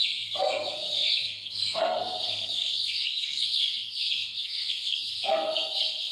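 Aseel chicks about 20 days old peeping continuously in quick high chirps. Three lower, louder calls stand out about a half, one and a half and five and a half seconds in.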